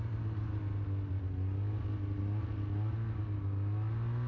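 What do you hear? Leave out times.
Widetrack snowmobile engine running under way, its pitch rising and falling with the throttle.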